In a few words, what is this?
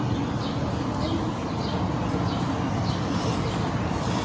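outdoor ambience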